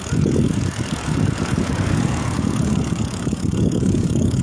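Rumble and jolting rattle of a KhVZ Sputnik bicycle rolling along an asphalt street, mixed with wind buffeting the microphone.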